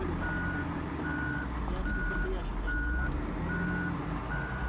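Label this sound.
heavy machinery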